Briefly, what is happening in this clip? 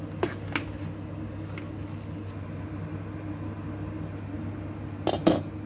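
Metal potato masher working mashed potatoes in a stainless steel pot.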